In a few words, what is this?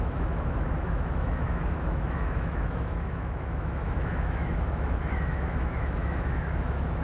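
crow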